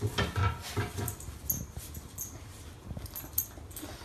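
A corgi worrying and shaking a stuffed plush toy cow, with short dog noises and soft thumps and rustles from the toy. These come in an irregular cluster over the first second and a half, with a few more near the end.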